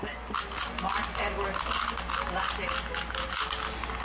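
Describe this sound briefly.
LanLan plastic 2x2 cube being turned fast in a speed solve.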